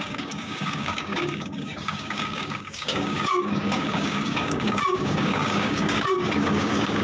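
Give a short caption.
Old Ruston Hornsby diesel engine being hand-cranked.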